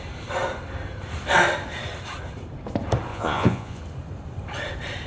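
A young man breathing hard in sharp, gasping breaths, several in a row with short pauses between, as he catches his breath after a physical struggle.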